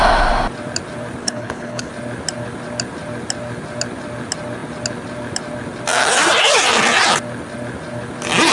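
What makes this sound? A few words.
zipper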